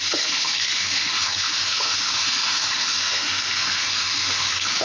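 Raw country chicken pieces sizzling in hot sesame oil with fennel seeds and curry leaves in a pressure cooker: a dense, steady hiss that starts suddenly, with a few faint clicks as pieces drop in.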